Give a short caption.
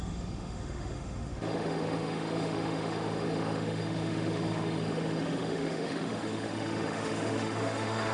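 Helicopter in flight heard from inside the cabin: a loud, steady rotor and engine drone.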